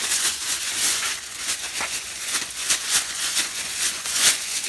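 Thin plastic shopping bag rustling and crinkling as it is handled, a dense run of crackly clicks.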